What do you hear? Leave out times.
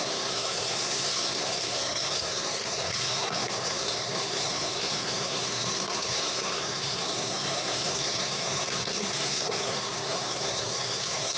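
Egg fried rice sizzling in a hot pot while a wooden spatula stirs and turns it, a steady hiss with occasional sharp knocks of the spatula against the pot.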